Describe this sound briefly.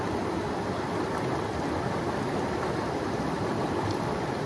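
Shallow mountain stream running over rocks, a steady rush of water that shifts abruptly in loudness and tone several times as shots change, with a few short high chirps here and there.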